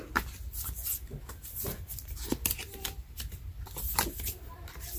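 Thick cardboard pages and lift-up flaps of a children's board book being turned and handled: faint, scattered taps and card rustles.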